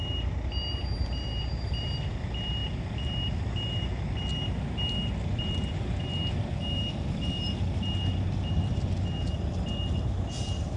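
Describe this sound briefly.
A vehicle's reversing alarm beeping at one high pitch in a steady, even rhythm, over a steady low rumble.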